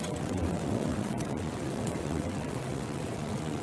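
Steady rain falling, a constant hiss with a low rumble underneath and a few faint sharp drop ticks.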